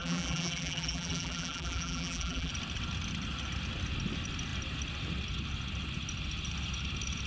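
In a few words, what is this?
RC tank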